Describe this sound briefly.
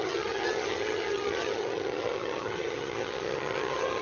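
A pack of winged sprint cars racing on a dirt oval, many high-revving engines running at once, their pitches wavering up and down as the cars go through the turns and down the straights.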